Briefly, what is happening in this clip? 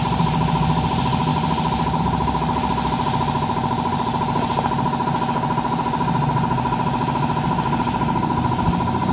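A small electric tool motor running steadily, with a constant whine that does not change in pitch.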